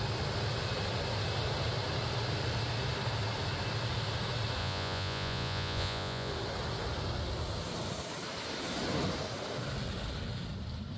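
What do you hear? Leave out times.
Jet-engine semi truck.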